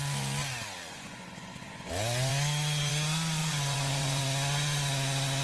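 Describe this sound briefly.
Two-stroke chainsaw cutting into the base of a tree being felled.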